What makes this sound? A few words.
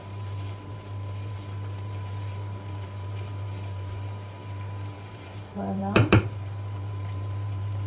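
frying pan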